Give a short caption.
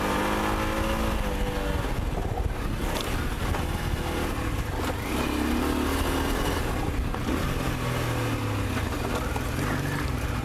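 Honda Africa Twin V-twin engine pulling under load on a steep dirt climb, its revs rising and falling with throttle and gear changes.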